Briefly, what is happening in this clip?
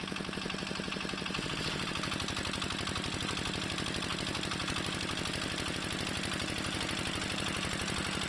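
Heavy walk-behind tractor's engine running steadily with an even firing beat.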